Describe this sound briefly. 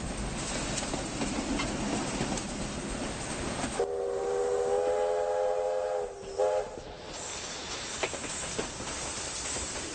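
Steam-hauled train running along the line with steady rumble and wheel clatter.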